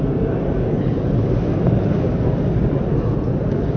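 Steady low rumble of background noise with no speech, holding an even level throughout.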